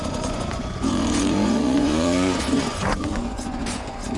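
Sherco enduro motorcycle engine revving hard on a steep dirt climb, its pitch rising and falling with the throttle. There is a sharp knock about three seconds in.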